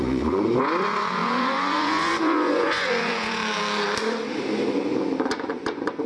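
Car engine revving hard in a burnout, its pitch climbing, dipping briefly near the middle and climbing again before holding steady, over the hiss of spinning tyres. A few sharp pops come near the end.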